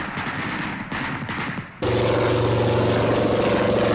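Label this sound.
helicopter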